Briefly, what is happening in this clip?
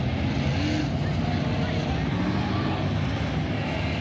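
Several dirt-track race cars running laps together, their engines rising and falling in pitch as they accelerate down the straights and lift for the turns.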